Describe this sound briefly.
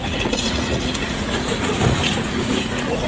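House crows: a quiet background of faint, scattered small-bird chirps with a few soft clicks.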